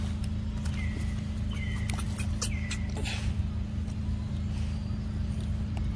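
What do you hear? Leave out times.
A steady low engine hum.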